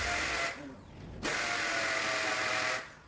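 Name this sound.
power drill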